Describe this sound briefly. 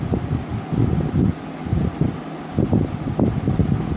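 Moving air buffeting the microphone: an uneven, fluttering low rumble with no steady rhythm, typical of a fan's air stream hitting a phone microphone.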